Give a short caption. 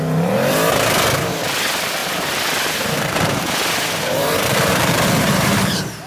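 Turbocharged drag-race car engine revving hard and running loud.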